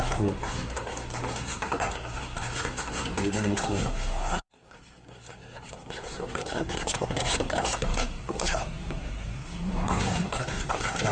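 A spoon stirring and scraping around a pot of freshly made caramel, with many small clicks and scrapes. The sound cuts out abruptly about four seconds in and builds back up.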